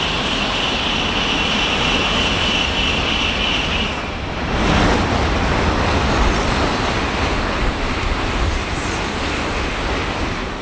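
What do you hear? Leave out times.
Shinkansen bullet train passing at speed.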